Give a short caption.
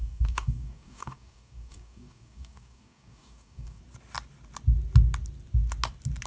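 Fingers poking and squishing fluffy slime, giving many irregular sharp clicks and pops.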